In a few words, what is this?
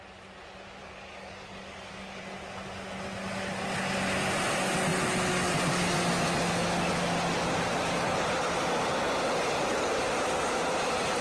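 freight train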